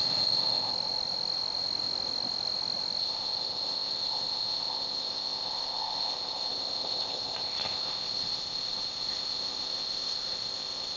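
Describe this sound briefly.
Insects trilling in a steady, unbroken high-pitched drone.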